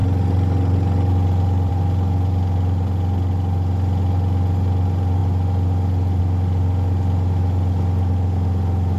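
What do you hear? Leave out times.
Motorcycle engine running steadily while riding, with a rush of wind.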